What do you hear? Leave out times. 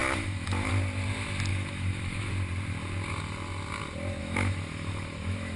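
Dirt bike engine running at steady low revs while riding over a rough, rutted dirt trail.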